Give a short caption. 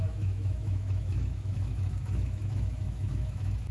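Fiat Uno 1.6R's four-cylinder engine, fitted with FuelTech FT300 injection and a Bravo 288 camshaft, running steadily while its ignition timing is set with a timing light.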